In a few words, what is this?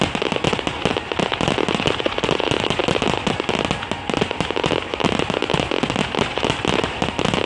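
fireworks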